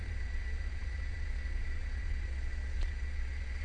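Steady low electrical hum, the mains hum that runs under the narration, with a faint steady high tone over it and a single faint click about three seconds in.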